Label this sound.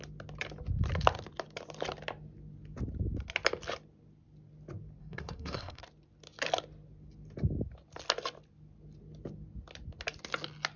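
plastic tray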